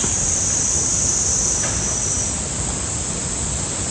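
Insect chorus: a steady, high-pitched drone that runs on without a break.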